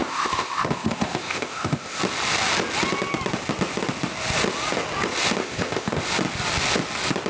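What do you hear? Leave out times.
A fireworks display at full barrage.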